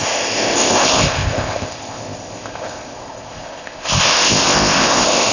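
Small waves washing and lapping in the shallows at the water's edge, with a louder wash setting in suddenly about three and a half seconds in and lasting over a second.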